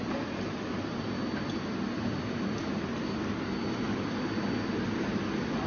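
Steady low rumble and hum of an R188 subway train on the 7 line standing in the station with its doors open, with a faint steady high whine above it. It grows slightly louder toward the end.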